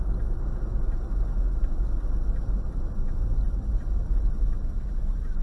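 Steady low road and engine noise of a car driving, heard from inside the cabin by a dashcam.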